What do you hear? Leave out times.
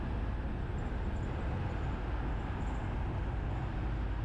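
Steady street traffic and road noise heard from a moving motorcycle, with a heavy, constant low rumble.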